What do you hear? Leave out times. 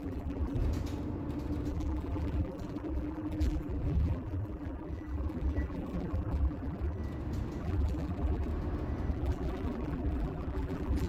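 Cabin of a Scania/Higer Fencer F1 battery-electric bus on the move: low road rumble and tyre noise with frequent rattles and clicks from the body and fittings, over a steady hum.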